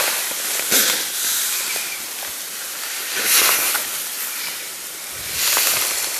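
Wind gusting over the microphone in open grassland, swelling and easing three times, with a sharp handling click about half a second in.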